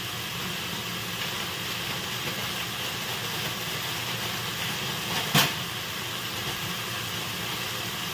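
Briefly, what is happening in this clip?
Shredded chicken, onion and garlic sizzling in oil in a nonstick pan, a steady frying hiss.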